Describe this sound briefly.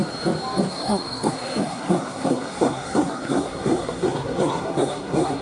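Coal-fired narrow-gauge steam locomotive RGS 20 passing slowly with its passenger cars.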